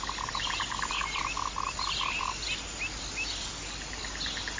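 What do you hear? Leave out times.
Jungle ambience: a steady high insect drone under many short bird chirps.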